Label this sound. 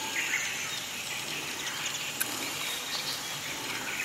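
birds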